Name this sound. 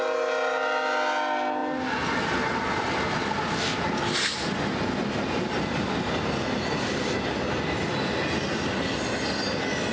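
freight train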